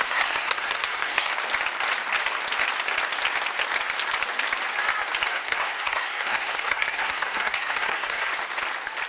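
Theatre audience applauding steadily, fading out near the end.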